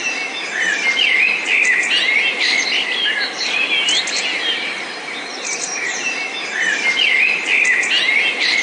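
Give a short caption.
A chorus of many small birds chirping and calling at once.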